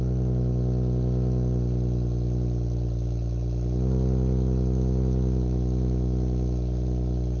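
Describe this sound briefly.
BMW 435i's turbocharged N55 straight-six idling steadily through its exhaust.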